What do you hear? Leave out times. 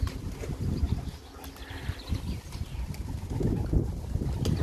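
Young racing pigeons' wings flapping in irregular bursts as the birds fly about and land.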